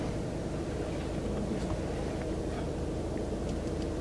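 Steady low rumble of street traffic and vehicle engines, with a few faint short ticks over it.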